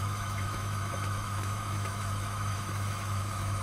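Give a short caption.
Steady low electrical-sounding hum with an even hiss, over which a few faint rustles and taps come from hands pressing minced-meat patties into flour on a sheet of paper.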